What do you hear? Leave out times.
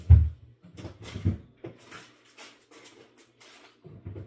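Refrigerator opened and rummaged through, with containers knocking as they are moved about. It comes as a string of irregular knocks and thumps.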